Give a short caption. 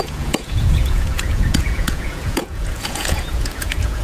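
A cleaver chopping through a snake's body onto a round wooden chopping block.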